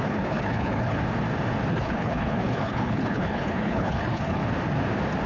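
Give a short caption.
Steady drone of running machinery in a plant room of large air-conditioning units, an even rumbling noise with a faint hum running through it and a few faint light ticks.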